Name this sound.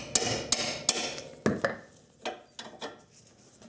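hammer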